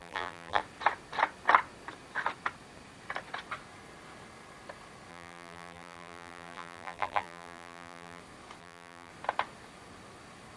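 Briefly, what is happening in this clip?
Short clicks and rattles of a Lynxx 40 V chainsaw being put together by hand: its Oregon saw chain handled on the guide bar and the plastic side cover fitted.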